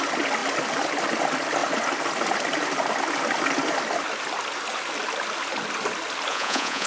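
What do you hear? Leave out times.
Shallow rocky stream running and gurgling, with occasional splashes from wading feet and hands reaching into the water.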